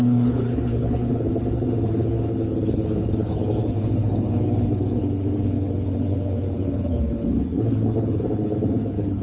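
Sport motorcycle engine heard from the rider's seat, cruising in traffic. The pitch falls as the throttle is rolled off until just under half a second in, then the engine runs steadily with a wavering pitch, with a short dip in sound about seven seconds in.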